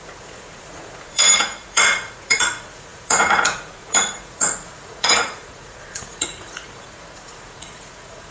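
A metal fork clinking and scraping on a cut-glass plate while rice is scooped up. There are about ten sharp clinks between roughly one and five and a half seconds in, the first the loudest, then two faint taps.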